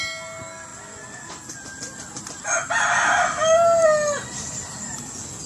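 A rooster crowing once, about two and a half seconds in, its call arching up and down in pitch; it is the loudest sound. Near the start a brief ringing tone sounds.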